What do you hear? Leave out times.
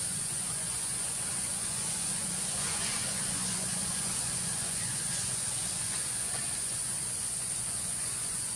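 Steady high-pitched drone of forest insects such as cicadas, with a low rumble underneath and a few faint clicks.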